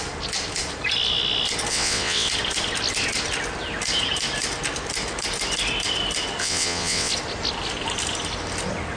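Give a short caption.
Manual typewriter keys clacking in irregular bursts of rapid strokes, with short pauses between bursts. Birds chirp now and then over the typing.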